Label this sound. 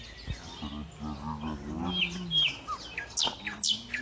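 bird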